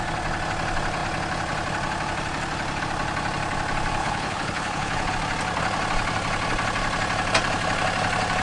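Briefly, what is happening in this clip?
Ram 2500 pickup's engine running steadily at low revs as the truck crawls over rock.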